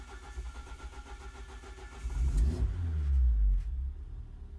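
Ford Focus ST170's 2.0-litre four-cylinder on individual motorcycle throttle bodies cranking evenly on the starter, catching about two seconds in, revving briefly and settling to a steady idle around 1,400 rpm. This is a hot start at about 88 degrees coolant, fired with the pedal held at about 40–50% because the engine is mapped on throttle position alone, with no idle control valve.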